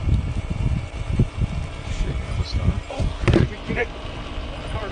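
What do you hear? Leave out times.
Wind buffeting the microphone outdoors, an uneven low rumble throughout.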